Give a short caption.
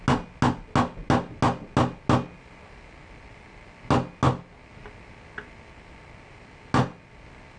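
Small hammer tapping a pin punch to drive the back pin into a rifle's pistol grip.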